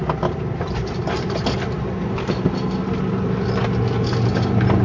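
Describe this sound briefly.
Cessna 172's propeller engine running, heard inside the cabin.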